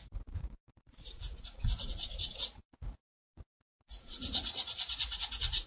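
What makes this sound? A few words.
scrubbing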